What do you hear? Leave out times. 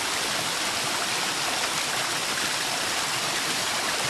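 Waterfall cascading into a pool: a steady, even rush of falling water, heavier in the high pitches than the low, with no breaks or changes.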